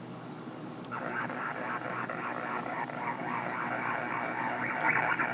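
Power line interference coming from a Kenwood transceiver's speaker in AM mode: a rough, crackling hiss. It drops back just after the start and, after a click about a second in, returns at full strength. The interference from the power lines reaches up into the VHF range, around 55 to 58 MHz.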